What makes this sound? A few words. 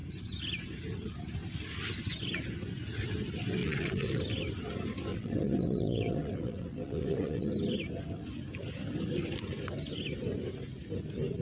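bird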